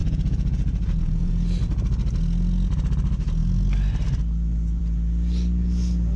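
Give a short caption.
Car engine revving under load as the car, stuck in snow, is pushed up a hill; the revs rise and drop a few times.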